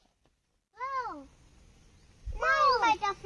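A child's high-pitched voice: a single call that rises and falls about half a second in, then a quick run of excited words or calls near the end.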